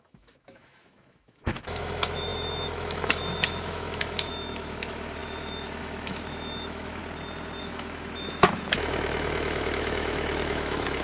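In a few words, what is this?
engine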